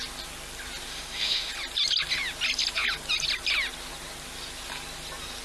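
Wild birds calling: a quick run of high, falling notes in three or four bursts, starting about a second in and stopping about three and a half seconds in.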